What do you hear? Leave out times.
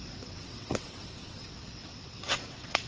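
Forest ambience: a steady, high-pitched insect drone.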